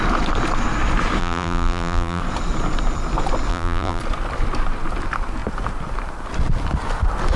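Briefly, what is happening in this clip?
Wind rumbling on the microphone, with irregular crunches and ticks such as gravel makes under a small electric scooter's knobby tyres.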